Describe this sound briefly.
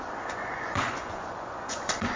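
A basketball bouncing on an asphalt driveway as it is dribbled.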